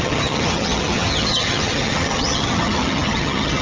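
Birds chirping: short high chirps that bend in pitch, roughly one a second, over a low steady rumble.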